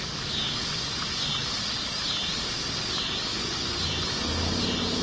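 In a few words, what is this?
insects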